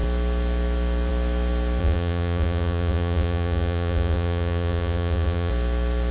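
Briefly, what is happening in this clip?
Steady electrical mains hum, a low buzz made of many even tones, at a very low level.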